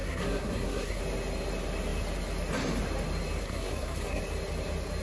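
Empty freight flat wagons rolling slowly over a level crossing: a steady low rumble, with a sharp wheel clank about two and a half seconds in.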